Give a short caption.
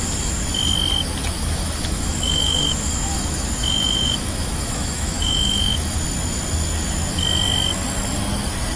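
Insects chirping over a steady low rumble.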